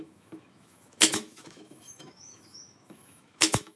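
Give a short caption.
Scattered sharp knocks and clicks as pine boards of a wooden frame are handled and set in place.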